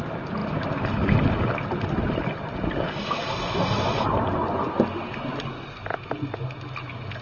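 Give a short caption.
Scuba regulator breathing heard underwater.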